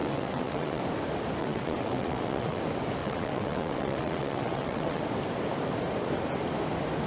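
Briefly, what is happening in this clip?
Small mountain creek waterfall pouring over boulders into a pool: a steady rush of falling water.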